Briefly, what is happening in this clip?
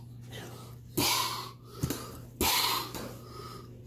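Sharp, breathy huffs and grunts of exertion from people play-wrestling, five of them, the first and loudest with a low thud of a body hitting the floor. A steady low hum runs underneath.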